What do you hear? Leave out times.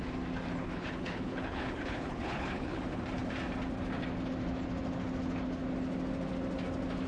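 A steady mechanical drone with two held low tones over a noisy rumble.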